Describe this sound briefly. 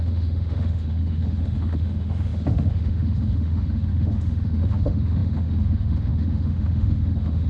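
Steady low rumble.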